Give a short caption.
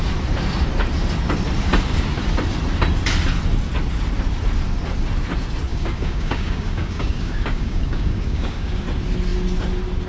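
Freight cars (tank cars and covered hoppers) rolling past close by: a steady low rumble with the clickety-clack of wheels passing over rail joints.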